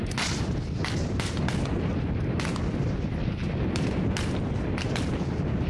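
Rifle shots from a line of high-power match rifles firing at the 600-yard line: about ten sharp reports, irregularly spaced, over a steady low rumble.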